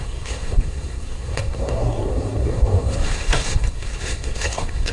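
Trail-camera recording: scattered sharp clicks and crackles, like something moving through dry bones and debris. A short high chirp comes several times, about a second apart, over a steady low hum.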